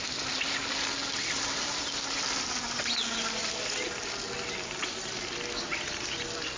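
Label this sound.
bird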